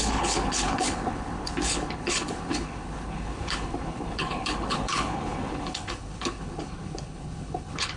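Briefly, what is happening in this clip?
Hand tools clicking and scraping on the metal parts of a Coleman 508A gasoline stove being taken apart: scattered faint metallic clicks and taps.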